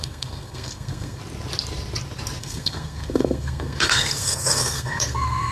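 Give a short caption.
Metal spoons and forks clicking and scraping on a ceramic plate during a meal.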